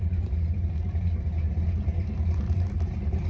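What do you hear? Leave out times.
Drag car's engine rumbling steadily at low revs amid its burnout smoke, growing gradually louder.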